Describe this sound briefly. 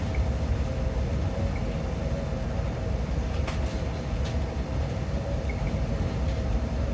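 Steady rumble of a moving passenger train heard from inside the car, with a constant hum, a few faint short wheel squeaks and occasional light clicks from the rails.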